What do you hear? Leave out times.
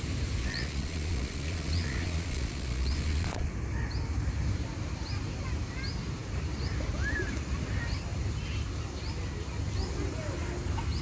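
Steady low wind rumble on the microphone.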